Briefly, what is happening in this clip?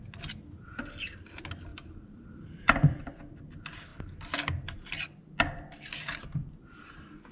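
Light metal clicks and scrapes of bolts and a screwdriver being handled on a steel clutch drum.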